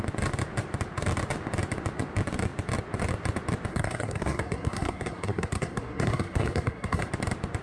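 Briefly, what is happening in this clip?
Vedikettu fireworks: firecrackers going off in a dense, unbroken barrage of bangs, one after another too fast to count, with a heavy low thud under them.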